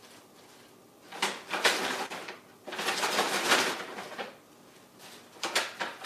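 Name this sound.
paper bag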